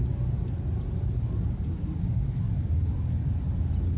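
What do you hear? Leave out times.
Low, uneven wind rumble on the microphone in open grassland.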